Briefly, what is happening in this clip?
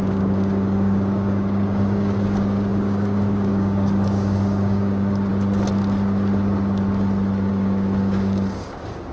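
Vehicle engine and road noise while driving uphill.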